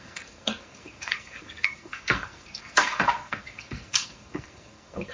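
A spoon stirring dried beans, onions and water in the metal inner pot of an electric pressure cooker: faint, irregular scrapes and knocks against the pot with wet sloshing, about one or two a second.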